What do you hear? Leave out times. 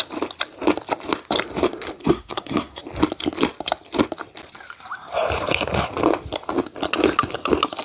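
Close-miked chewing and mouth sounds of a person eating a soft whitish food from a spoon.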